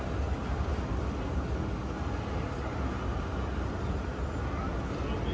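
Escalator running with a steady low rumble, with people talking nearby.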